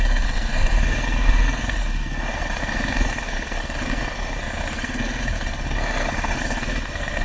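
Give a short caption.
Dirt bike engine heard close up from a camera on the bike, revving up and down as it rides a tight trail.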